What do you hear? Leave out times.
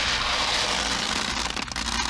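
Dried popcorn kernels rattling against each other and a plastic tub as a hand scoops and stirs through them, a dense crackle that starts suddenly.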